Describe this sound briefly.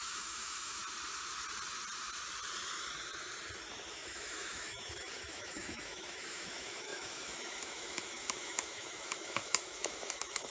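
Fizzing and hissing of a reaction mixture in a glass beaker, the aluminium-in-caustic-soda step of extracting mercury from cinnabar, with a glass stirring rod clicking against the glass now and then.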